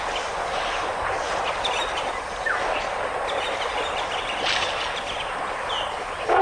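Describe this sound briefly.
African elephant trumpeting.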